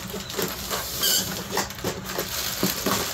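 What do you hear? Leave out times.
Soft scattered taps and clicks of boxed Funko Pop figures being handled and set down.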